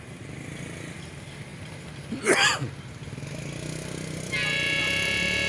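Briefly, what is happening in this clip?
Horn of an approaching train sounding a high steady chord.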